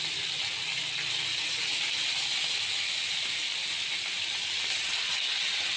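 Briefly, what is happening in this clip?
Marinated fish pieces shallow-frying in hot oil in a frying pan.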